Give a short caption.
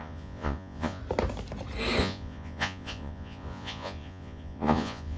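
Handling of a cardboard gift box.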